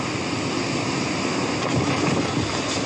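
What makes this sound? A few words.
noise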